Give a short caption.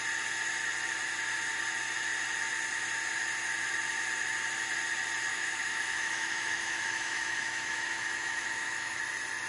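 Small handheld hair dryer running on its low setting.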